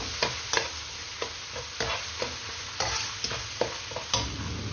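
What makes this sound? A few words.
stirring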